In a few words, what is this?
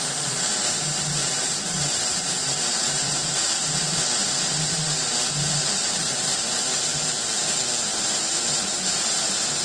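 MIG welder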